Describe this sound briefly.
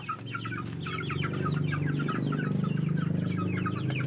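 A flock of Rhode Island Red and native chickens clucking rapidly and continuously, the calls of hungry birds waiting for feed.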